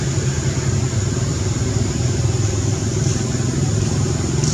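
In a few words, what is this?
engine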